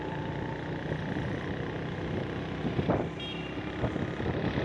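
Steady running noise of a vehicle driving along a street, heard from on board, with a brief faint high beep about three and a half seconds in.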